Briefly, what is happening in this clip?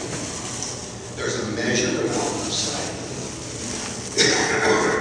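Speech: a man's voice through a public-address microphone in a hall, in two phrases with short pauses.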